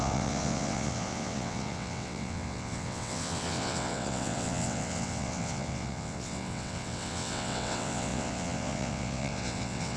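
Electric quad bikes driving on a snow track: a steady vehicle noise with no sharp events.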